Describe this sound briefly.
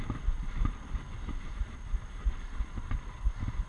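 Rumble of wind and road on a GoPro riding on a bicycle climbing a road hill.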